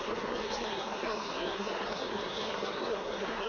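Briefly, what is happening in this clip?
Honeybee colony in an opened hive buzzing as a steady hum, with single bees zipping past close by again and again.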